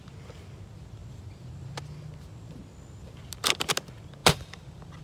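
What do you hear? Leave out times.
Gel blaster test-firing gel balls.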